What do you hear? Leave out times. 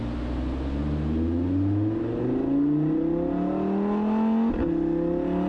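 Audi R8 V10 Plus's 5.2-litre V10 on its factory Audi sports exhaust, first free-revved in three sharp blips with a lull between them.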